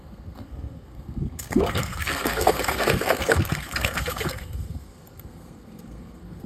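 A hand swishing and scrubbing in a basin of foamy water: a dense, crackling splash that starts about one and a half seconds in and lasts about three seconds, then fades to quiet dripping and trickling.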